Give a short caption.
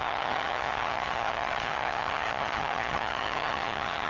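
Football stadium crowd cheering a touchdown: a steady wash of many voices that slowly dies down.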